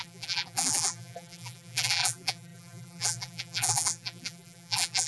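Clicking at a computer, in five short bursts of quick clicks about a second apart, over a faint steady low hum.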